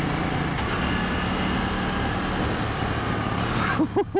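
KTM 790 Duke's parallel-twin engine running at a steady cruise, with wind rushing over the onboard microphone. Near the end come three or four short pitched hoots that rise and fall.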